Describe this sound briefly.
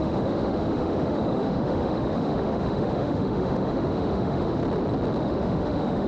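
Twin-engine propeller airplane climbing out just after takeoff: a steady, unchanging drone of engines and propellers mixed with rushing air at the wing, with a faint thin high whine running over it.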